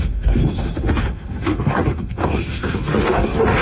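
Cardboard toy box being handled and opened: faint, irregular scrapes, taps and rustles of hands on the cardboard, a little louder near the end.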